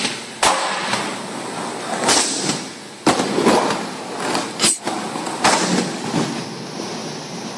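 Skateboard wheels rolling on a smooth skatepark floor, broken by about half a dozen sharp cracks of boards popping and landing, inside a large skatepark hall.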